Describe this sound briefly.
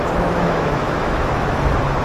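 Steady rush of shallow river current around a wader, with wind on the microphone, and a faint low drone underneath that slowly falls in pitch.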